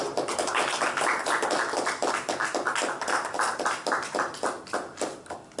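Audience clapping, starting abruptly, then thinning out to a few scattered claps near the end.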